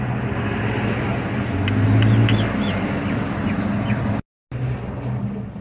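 An engine running nearby, a steady low hum that grows louder for a moment about one and a half seconds in, with a few short high chirps over it.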